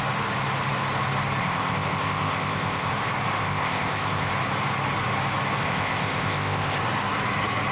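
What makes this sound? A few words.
oven fan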